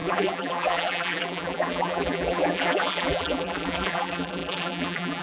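Footsteps crunching through dry leaf litter and twigs, with a dense run of crackles; the crackling is thickest and loudest about three seconds in.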